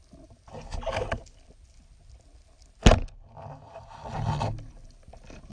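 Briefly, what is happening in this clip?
Underwater sound around a freediving spearfisher working a reef.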